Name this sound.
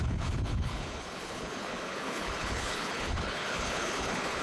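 jet airliner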